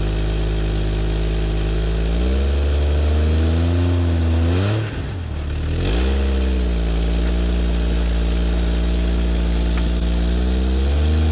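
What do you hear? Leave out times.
Jeep Grand Cherokee engine revving under load as it pulls a magnet-fishing line attached to something heavy underwater.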